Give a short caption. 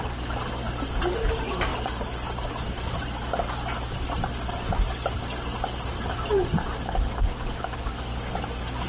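Water sloshing in sealed fish shipping bags and plastic bagging crinkling as the bags are lifted out of a packed box, with many small light clicks and rustles.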